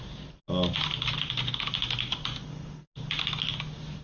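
Typing on a computer keyboard: a run of rapid keystrokes lasting about a second and a half, then, after a short pause, a second, briefer run of keys.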